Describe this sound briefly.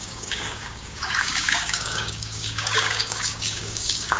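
Hands scooping and splashing water in a carved stone basin, with irregular splashes and water spilling and dripping back down.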